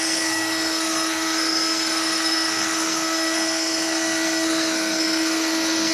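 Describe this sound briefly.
A woodworking machine's electric motor running steadily for the whole stretch. It gives a constant hum under a loud hiss that swells and fades a little.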